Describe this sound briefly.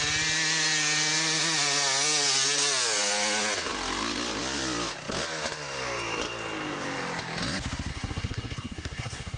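Enduro motorcycle engine running close by.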